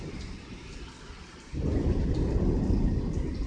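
Heavy rain falling steadily. About two seconds in, a low rumble of thunder sets in suddenly and keeps rolling.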